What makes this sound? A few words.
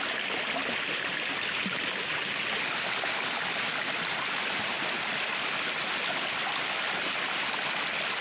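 frying food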